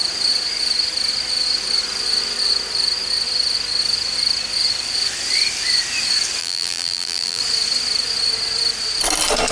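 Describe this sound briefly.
Cricket-like insects trilling in grass, a steady pulsing high chirr.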